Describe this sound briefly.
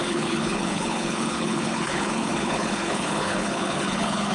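iRobot Roomba i7+ robot vacuum cleaning a hard laminate floor.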